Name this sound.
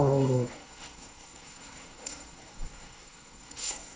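dog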